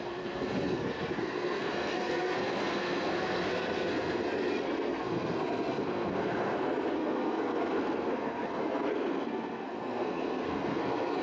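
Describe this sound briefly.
Freight train cars rolling past close by.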